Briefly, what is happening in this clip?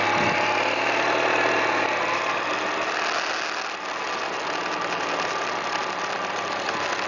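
Suzuki Burgman 650 maxi-scooter's parallel-twin engine running on the move, its pitch rising and falling several times as the bike speeds up and slows. A steady rush of wind and road noise runs underneath.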